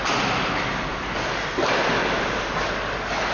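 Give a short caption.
Hockey play: repeated thuds and knocks of impacts over a steady noisy background.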